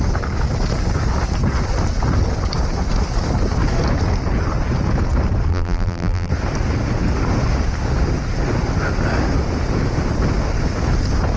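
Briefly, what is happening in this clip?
Wind rushing hard over the microphone of a mountain bike descending a dirt and gravel trail at speed, with a constant clatter of tyres and bike parts over bumps and stones.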